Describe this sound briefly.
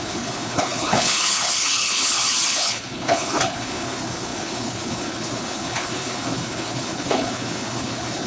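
Fadal VMC-4020FX vertical machining center's dual-arm side-mount tool changer making two tool changes.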